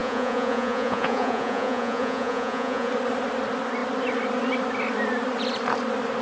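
A swarm of honeybees buzzing steadily, a dense hum of many wings, as the swarm is being hived into a straw skep.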